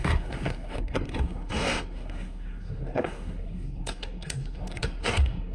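Hand tools and a cordless impact wrench being handled: scattered clicks and knocks of metal and plastic, with a short scrape a little over a second in.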